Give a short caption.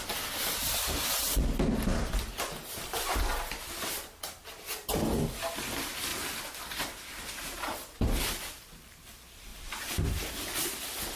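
Cardboard box flaps and styrofoam packing being handled and pulled out of a subwoofer's shipping box: steady rustling and scraping, with several knocks and thumps.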